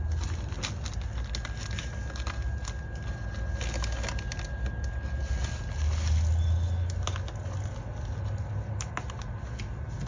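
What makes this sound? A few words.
plastic wrap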